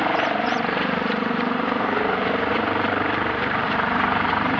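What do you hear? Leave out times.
A US Marine Corps CH-53E Super Stallion heavy helicopter running.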